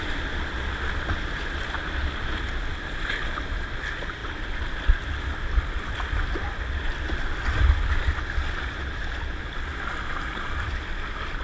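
Fast river water rushing and churning around a whitewater kayak, with faint ticks of paddle strokes and a low rumble underneath.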